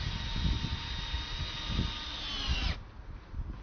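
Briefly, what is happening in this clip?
Cordless drill/driver run against the timber roof edge.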